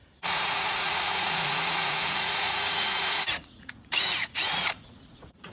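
Milwaukee Fuel cordless drill with a half-inch bit running steadily at full speed for about three seconds as it bores a hole into a wooden board, then a short rev that rises and falls in pitch.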